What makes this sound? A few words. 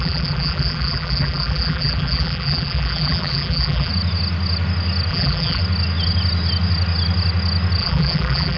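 tractor mower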